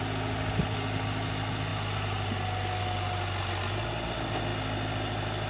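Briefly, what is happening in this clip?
Case 580K backhoe loader's diesel engine running steadily while the backhoe arm works.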